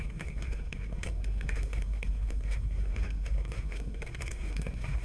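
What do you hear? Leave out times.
Crinkling and crackling, a dense run of small clicks, as a little fish attractant is sprinkled onto a carp-bait mix in a plastic bowl.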